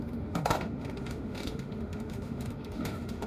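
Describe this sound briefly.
Steady hum of an induction hob heating a frying pan of oil, with scattered clicks and crinkles from a spice sachet being snipped open with scissors and squeezed.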